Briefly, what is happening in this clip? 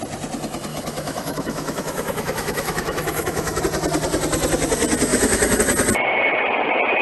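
Mil Mi-2 helicopter flying low and close, its rotor blades beating in a fast, rapid chop.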